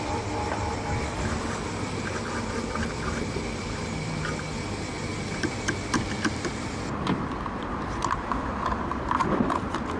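A car running along the road, heard as a steady low rumble, with scattered clicks and knocks from about halfway through.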